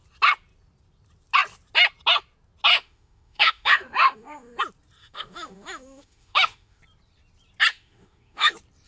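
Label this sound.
dog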